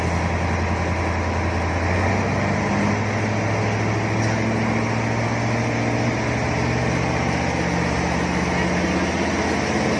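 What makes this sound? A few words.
jet boat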